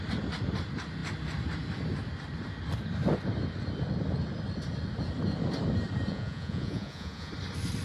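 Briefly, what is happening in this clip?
Loaded double-stack container train of well cars rolling past at close range: a continuous rumble of steel wheels on the rails.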